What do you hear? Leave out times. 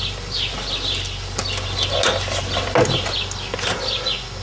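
Plastic safety clip of a fuel-line quick-disconnect fitting snapped over the tube.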